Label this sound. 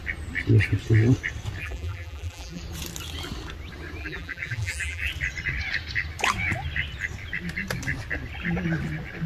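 duck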